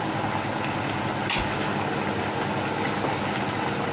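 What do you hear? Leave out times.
Boiled bottle gourd cooking in a pan with fried onion and tomato: a faint, steady bubbling sizzle.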